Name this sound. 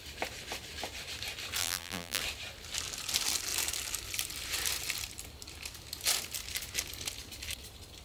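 food preparation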